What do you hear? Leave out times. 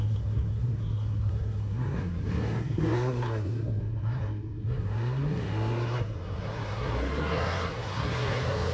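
Engines of lifted off-road trucks revving hard over and over while climbing a sand hill, the pitch rising and falling with each push of the throttle.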